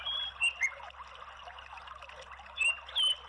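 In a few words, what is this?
thrush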